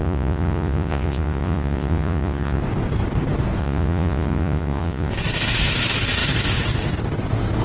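Steady low rumble of room and microphone noise in a hall, with a brief hiss lasting about a second and a half, starting about five and a half seconds in.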